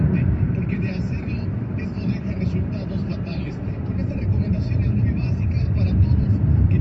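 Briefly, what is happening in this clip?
Car cabin noise while driving at speed: a steady low rumble of engine and tyres on the road, with an indistinct voice underneath.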